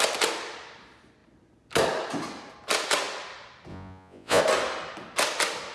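A Nerf Rival Kronos spring-powered foam-ball blaster being fired and re-primed in turn: a loud snap roughly every two and a half seconds, each followed about a second later by a quick double clack as the slide is pulled back and pushed forward. Each sound rings on with a short echo.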